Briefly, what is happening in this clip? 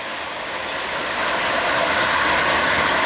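Freight train of tank wagons behind a diesel locomotive rolling past close by, its wheels running over the rails.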